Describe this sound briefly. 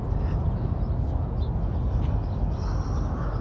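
Short bird chirps and calls here and there.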